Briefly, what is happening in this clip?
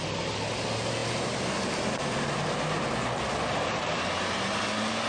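City street traffic noise: a steady low engine hum over a hiss of road noise, slowly growing louder.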